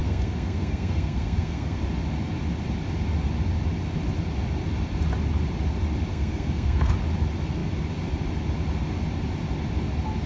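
Steady low drone inside the cab of a Volvo FH 500 truck cruising on a motorway: its diesel engine and tyre and road noise. A couple of faint clicks about five and seven seconds in.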